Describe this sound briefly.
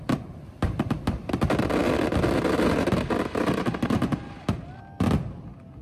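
Fireworks display: a rapid, unbroken barrage of bangs from bursting aerial shells and firecrackers.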